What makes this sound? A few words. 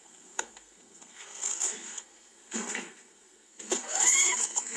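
kitten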